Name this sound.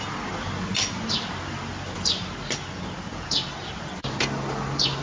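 hoe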